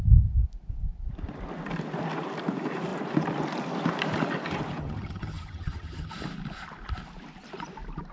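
Water swishing and trickling along a moving canoe, beginning suddenly about one and a half seconds in, after a few low rumbles of wind on the microphone.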